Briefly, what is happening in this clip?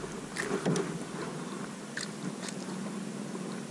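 A few soft clicks and knocks as fishing tackle is handled in a canoe, with fainter ticks after them.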